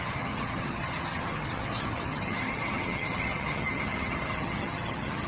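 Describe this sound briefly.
Steady road traffic noise from the toll road.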